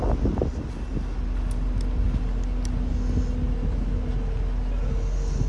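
Steady low outdoor rumble, with a faint steady hum between about one and a half and four and a half seconds in.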